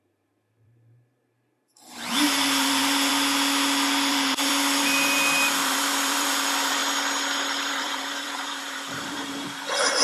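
Makita RT0701C compact router on a Onefinity CNC machine, silent at first. About one and a half seconds in it spins up quickly to a steady high whine and runs on as a 1/8-inch end mill carves into a cedar board. A few short, louder, irregular noises come near the end.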